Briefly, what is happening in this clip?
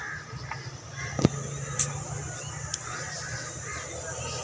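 Crows cawing at intervals.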